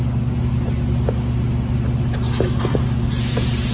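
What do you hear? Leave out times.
A few faint snips of scissors cutting the corners off a clear plastic sheet, over a steady low hum.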